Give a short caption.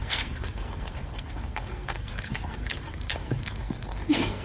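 Poodle chewing and tearing a paper tissue: faint, scattered crunching and tearing, with a few louder snaps.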